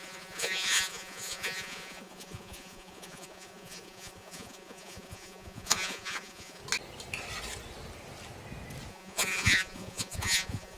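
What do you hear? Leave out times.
Food sizzling gently in a steel pan, with a metal spoon scraping and clinking against the pan in several bursts as rice is stirred into the minced meat and onions.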